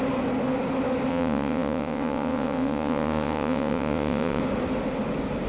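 Toei Oedo Line linear-motor subway train running through a tunnel, heard from inside the car: a loud, steady rumble with a steady low hum.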